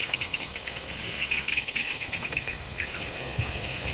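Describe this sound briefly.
Steady, high-pitched chorus of insects, unbroken throughout and stepping up and down in loudness a few times, with a fainter, lower pulsing call beneath it.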